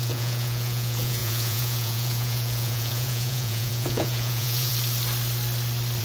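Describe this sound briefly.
Chicken pieces, green chili peppers and cauliflower sizzling in oil in a pan, a steady hiss, over a low steady hum.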